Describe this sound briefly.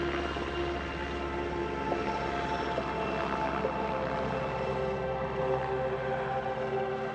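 Helicopter hovering, a steady rotor and turbine sound.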